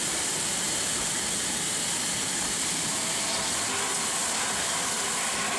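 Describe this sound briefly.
Loud, steady hiss of steam from the standing Peppercorn A1 Pacific No. 60163 Tornado close beside the platform. It keeps an even level without any beat of exhaust or wheels.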